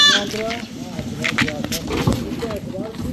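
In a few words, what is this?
goat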